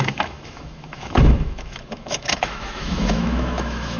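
2013 Toyota RAV4's four-cylinder engine being started with the key: a heavy thump, then keys clicking in the ignition, and the engine catches about three seconds in and settles into a steady idle.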